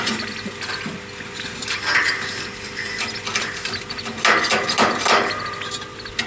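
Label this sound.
degu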